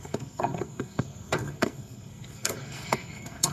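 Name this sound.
hand tools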